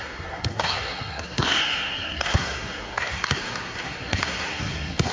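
Volleyball being struck again and again in a rally: sharp slaps of hands on the ball, about a second apart, with a brief high squeal about one and a half seconds in.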